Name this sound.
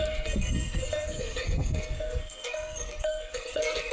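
cattle bell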